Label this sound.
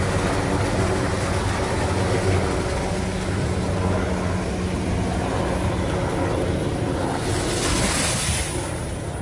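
ocean surf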